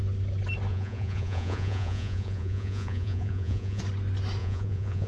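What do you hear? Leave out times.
Suzuki 350 outboard motor idling steadily, with a few light clicks and knocks scattered over it.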